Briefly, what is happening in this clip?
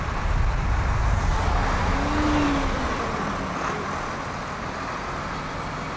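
A convoy of farm tractors driving past one after another: diesel engines running and tyres on the road.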